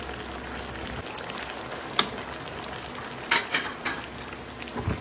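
Sinigang broth simmering in a stainless steel wok. A metal ladle clinks and knocks against the pan a few times in the second half.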